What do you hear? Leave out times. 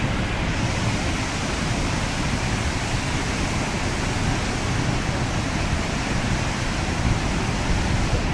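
Ouzoud Falls, a tall waterfall of several streams, pouring with a steady, even rush of falling water.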